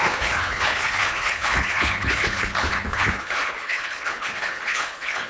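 Audience applause at the end of a concert: dense clapping that thins out and fades away. A low hum underneath stops about three seconds in.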